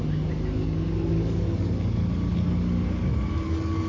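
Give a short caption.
Skånetrafiken Pågatåg electric passenger train pulling into a station platform: a steady low rumble with a humming drone from its running gear.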